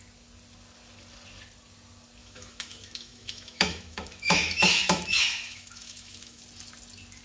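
Shami kebab patties shallow-frying in oil in an iron frying pan, with a steady sizzle. About halfway through, a slotted metal spatula clinks and scrapes against the pan several times in quick succession, the loudest sounds.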